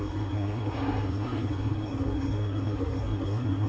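A steady electrical or appliance hum, with a faint high chirp repeating about three times a second.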